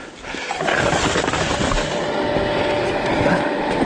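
Enduro dirt bike running with a steady engine note under rough scraping and clattering, with a piece of wood jammed in its wheel. The noise rises sharply about a second in.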